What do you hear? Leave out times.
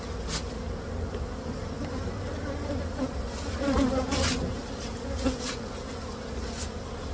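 Honey bees buzzing steadily around open hive boxes, with scattered knocks and clicks of wooden hive equipment being handled.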